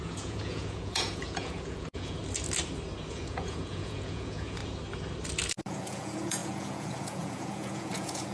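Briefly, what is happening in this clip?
A metal spoon clinking and scraping against a ceramic bowl in irregular, scattered taps as nachos are spooned with sauce and stirred.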